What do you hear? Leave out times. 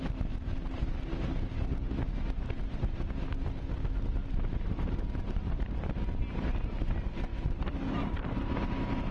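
Sport-fishing boat running fast on open sea: steady engine drone mixed with water rushing and spraying off the hull and wind buffeting the microphone.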